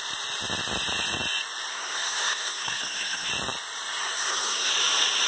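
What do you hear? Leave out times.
Handheld angle grinder with a thin cutting disc running and cutting a groove around the copper shell of an old refrigerator filter drier: a continuous high-pitched grind that rises and falls in level several times as the disc bites.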